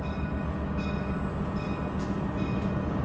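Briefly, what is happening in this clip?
Budd RDC rail diesel car running, a steady low diesel rumble.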